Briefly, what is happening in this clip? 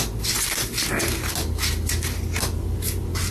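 A calico cat biting and tugging at sheets of printer paper.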